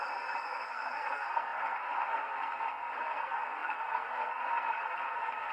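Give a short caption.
Bachmann Class 40 model diesel locomotive's DCC sound decoder playing a recording of its English Electric diesel engine through small speakers, steady throughout, with rattling from the model running on the track as it rolls in and comes to a stand.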